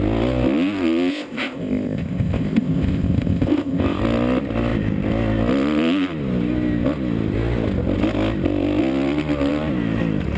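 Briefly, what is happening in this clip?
Kawasaki KX250F four-stroke single-cylinder motocross engine, heard from the rider's helmet, revving hard and easing off again and again, its pitch climbing and falling with throttle and gear changes.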